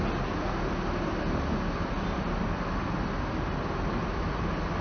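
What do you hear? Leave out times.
Steady low rumble and drone of a ro-ro ferry's engines and machinery, running evenly without change.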